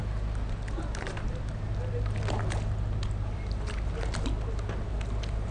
北寮村, Huxi Township - Waves and Tide
At the beach, sound of the Waves
Zoom H2n MS+XY
Penghu County, Huxi Township, 21 October 2014, ~15:00